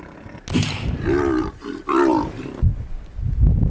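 A sudden sharp noise a little over half a second in, then a leopard snarling twice, followed by deep rumbling near the end.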